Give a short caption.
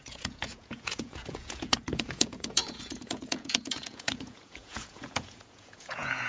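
A freshly landed kahawai flapping on the wooden wharf deck.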